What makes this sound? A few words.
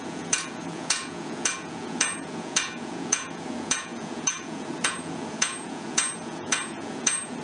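hammer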